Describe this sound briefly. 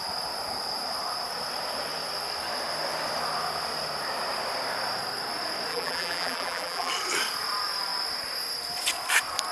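Outdoor background with a steady, high-pitched insect drone and a low, even hiss.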